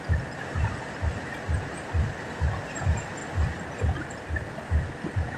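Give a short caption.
Steady rushing of a wide, muddy river flowing past.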